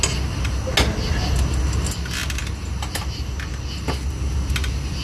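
Scattered light metallic clicks and clinks of tools and hardware being handled on a jet pump's reverse bucket linkage, with one sharp knock about half a second in, over a low steady hum.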